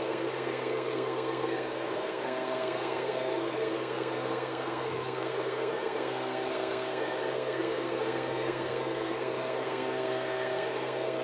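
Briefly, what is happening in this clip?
Stihl BG 86 C handheld leaf blower running steadily: its small two-stroke engine holds an even pitch under the rushing of the fan air.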